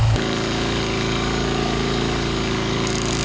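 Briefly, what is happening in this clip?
Small outboard kicker motor running steadily at trolling speed, a low even putter.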